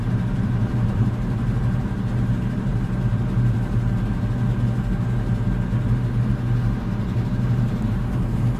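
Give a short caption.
Combine harvester running steadily while cutting a grain crop: a constant low engine and machinery drone with a few faint steady hums above it.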